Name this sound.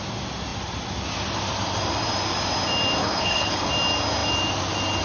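bag making machine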